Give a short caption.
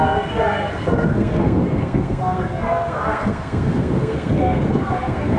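Low rumble of trains on the line.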